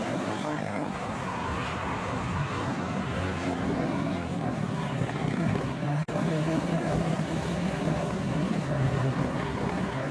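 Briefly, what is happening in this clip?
Several quarter midget race cars' small single-cylinder Briggs & Stratton Animal engines buzzing around the oval, loud and continuous, the pitch rising and falling as the cars accelerate down the straights and pass by.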